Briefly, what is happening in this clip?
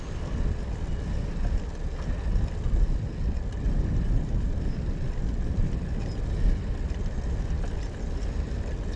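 Steady low rumble of wind on the microphone and tyre noise from a bicycle being ridden.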